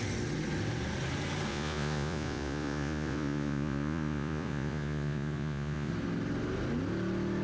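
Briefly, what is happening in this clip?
Race car engines running and revving together, heard from inside one of the cars. Their notes climb and fall again and again.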